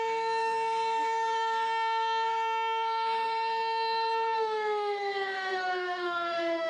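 A loud warning siren sounding one long held wail that begins slowly falling in pitch about two-thirds of the way through, as if winding down, over the steady rush of water pouring down the dam's spillway.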